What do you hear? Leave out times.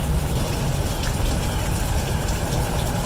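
Steady light rain falling on grass and pavement: an even hiss with the fine patter of drops.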